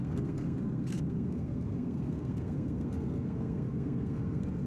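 Steady engine and airflow noise heard inside the cabin of an Airbus A310-300 airliner, with a faint steady tone and a single click about a second in.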